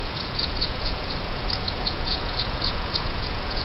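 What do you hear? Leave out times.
European hedgehog crunching dry kitten kibble from a bowl.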